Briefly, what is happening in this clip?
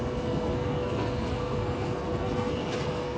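Flexo printer slotter rotary die-cutter line and its belt stacking conveyor running steadily, a continuous mechanical hum with a constant mid-pitched tone and a few light clicks as cardboard sheets feed through.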